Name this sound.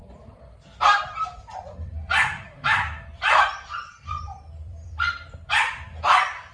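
dog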